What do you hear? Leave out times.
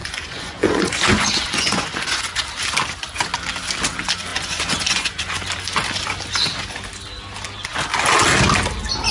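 Mostly quiet, with a few short rattling scrapes as a roller-shutter slat panel is picked up and moved.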